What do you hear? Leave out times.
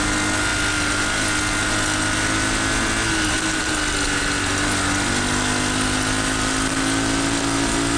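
Redcat CT70-clone mini bike's small single-cylinder engine running under way. Its pitch rises and falls with the throttle.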